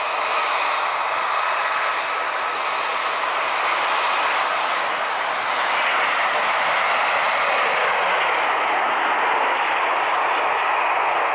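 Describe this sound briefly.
Fixed-wing aircraft engines running loud and steady as a plane moves near the runway.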